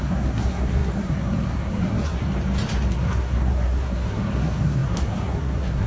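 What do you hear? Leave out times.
Inside a Volvo city bus while it drives: the steady low drone of the engine and drivetrain, with tyre and road noise and a few light interior rattles.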